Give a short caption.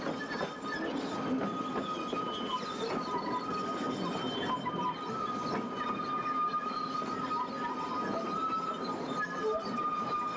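Narrow-gauge (1 ft 11½ in) passenger coaches running round a curve, their wheel flanges giving a steady high squeal through most of it over the rumble and light clatter of the wheels on the track.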